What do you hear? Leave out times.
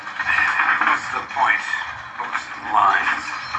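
A film soundtrack playing through a laptop's small speakers and picked up in the room: thin, tinny voices and sound from the movie, with no bass.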